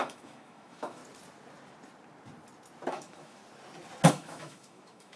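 Four sharp knocks spread over a few seconds, the fourth the loudest.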